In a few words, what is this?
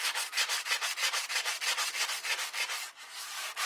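sanding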